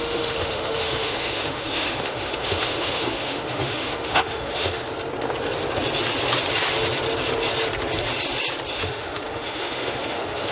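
Steady road and wind noise inside a car moving along a wet highway, with a few scattered light taps.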